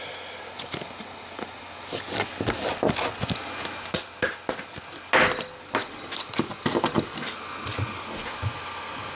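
A trading card and a clear plastic card holder being handled: a run of light clicks, taps and scrapes of plastic on plastic and on the table as the card is fitted into the holder and set upright in a stand. The loudest click comes a little over five seconds in, and the taps thin out near the end.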